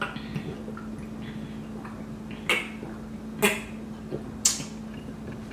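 A person gulping water from a large plastic bottle: three loud swallows about a second apart, over a faint steady low hum.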